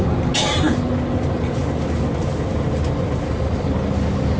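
Scania L94UB single-deck bus's diesel engine and drivetrain running as the bus drives along, heard from inside the passenger saloon. A short hiss comes about half a second in.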